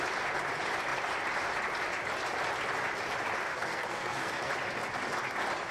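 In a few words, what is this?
audience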